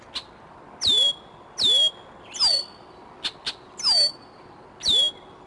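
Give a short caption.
Juvenile bald eagle giving a series of sharp, high chirping calls, each dropping quickly in pitch, typical of a fledgling food-begging.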